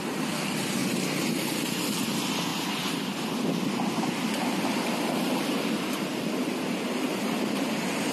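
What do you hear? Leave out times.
Steady outdoor rushing noise with no distinct events: wind on the microphone mixed with road traffic.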